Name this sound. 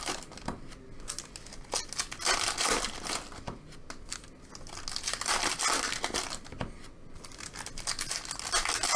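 card pack wrapper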